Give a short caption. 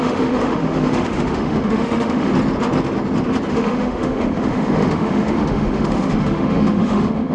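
A San Francisco cable car riding along its track, a steady rumble and rattle of the car with a continuous hum beneath.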